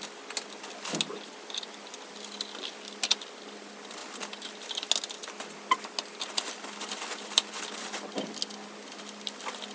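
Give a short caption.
Plastic clicks, taps and rattles from a ring light and its stand being handled and fitted together.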